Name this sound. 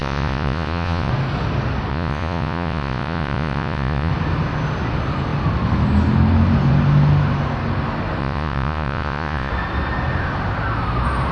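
siren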